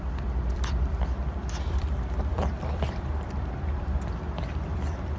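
Kitten lapping milk from a bowl: irregular small wet clicks and smacks over a steady low hum.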